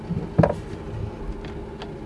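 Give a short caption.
Metal tools and cable lugs clicking and knocking against a busbar's terminal studs while ground wires are fastened.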